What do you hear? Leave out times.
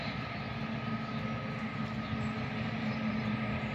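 Steady outdoor background rumble of a town, with a faint steady high whine over it.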